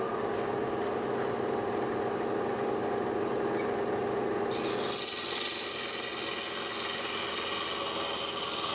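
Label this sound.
wood lathe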